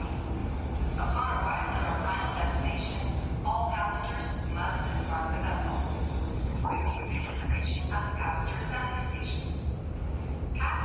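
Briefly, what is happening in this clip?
A safety announcement playing over a ferry's public-address loudspeakers, a voice talking steadily, over the ferry's steady low engine hum.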